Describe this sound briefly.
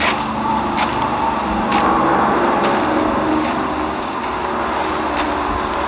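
Film soundtrack.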